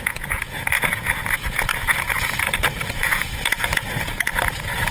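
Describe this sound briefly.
Mountain bike ridden fast down a wet, muddy trail: a constant rattle of sharp knocks and clatters from the bike over rough ground, over the hiss of tyres through mud and slush.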